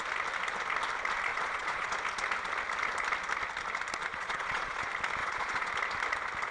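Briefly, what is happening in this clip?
Audience applauding, a dense, steady clapping that starts at once as the band's final chord dies away.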